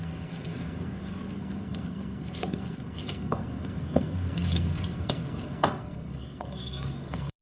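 A spoon scraping and clinking against a mixing bowl as a thick flour-and-egg batter is stirred, in scattered irregular clicks, the sharpest about five and a half seconds in. A steady low hum runs underneath.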